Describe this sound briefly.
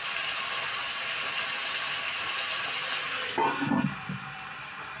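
Chopped tomatoes tipped into hot oil in a metal kadai, setting off a loud, steady sizzle, with scattered clinks of a spoon against the pan.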